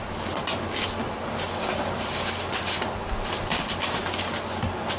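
A grooming brush stroking through a cat's fur: a series of short, scratchy swishes, about two a second.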